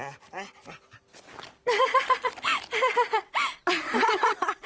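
A dog panting and sniffing in short puffs, then from about two seconds in a girl laughing in a run of short, repeated bursts.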